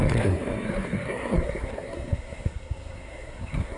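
Muffled underwater sound picked up by a camera in a waterproof housing: water moving around it, with a loud low knock near the start and several fainter dull knocks after it.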